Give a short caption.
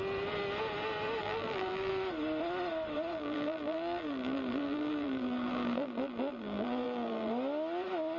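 Kart cross racing buggy's engine heard from the cockpit under race load, its revs rising and falling constantly through the gears and corners.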